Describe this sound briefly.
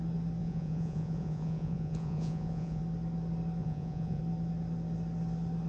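Steady low hum with a thin higher tone and faint hiss.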